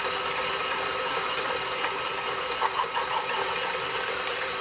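Electric stand mixer running steadily, its wire whisk beating egg whites in a stainless steel bowl and ticking against the metal: the egg whites being whipped toward stiff peaks for meringue.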